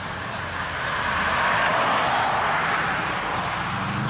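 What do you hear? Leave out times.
Loud exhaust of a first-generation Chevrolet Camaro accelerating away, its engine pitch rising and falling repeatedly as it revs hard.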